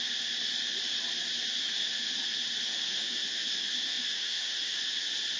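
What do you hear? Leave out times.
Insect chorus droning steadily in a continuous high-pitched buzz, unchanging throughout.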